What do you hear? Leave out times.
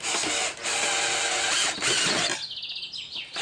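Makita cordless drill running in several bursts as it bores a 4 mm pilot hole through a plate into a driftwood root. In the longest run its whine sags in pitch as the bit bites into the wood.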